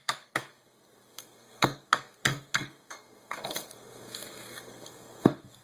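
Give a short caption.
Metal carburetor parts and a screwdriver clicking and clinking while a Holley 600 carburetor's fuel bowl is taken apart by hand: irregular sharp taps.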